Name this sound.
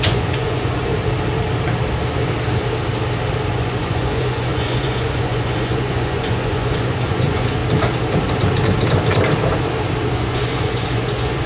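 steering knuckle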